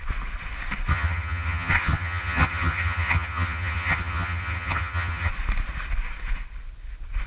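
Handling noise from a camera strapped to a dog's back: irregular knocks and rustling as the dog moves, over a low rumble.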